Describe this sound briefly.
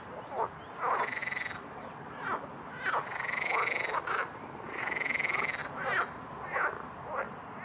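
Frogs croaking in the background of a pond.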